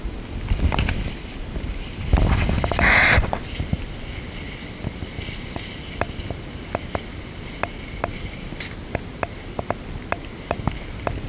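Movement noise from a skier standing on snow: a short scrape, then a louder rush of about a second as the skis and boots shift in the snow about two and a half seconds in. After that come scattered sharp clicks and taps at irregular intervals.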